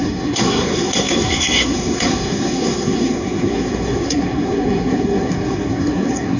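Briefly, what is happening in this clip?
Scattered clinks and knocks of cutlery against a plate and pan.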